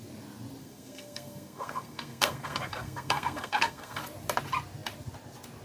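Screwdriver turning the screw that holds a TV power-supply regulator to its aluminium heatsink: a cluster of sharp metallic clicks and scrapes of the tip against screw and heatsink, starting about one and a half seconds in.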